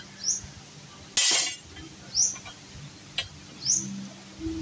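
Two sharp, ringing clinks about a second and a half apart, then a fainter click, from work on the hut frame. A bird repeats a short, high call that rises in pitch, about every one and a half to two seconds.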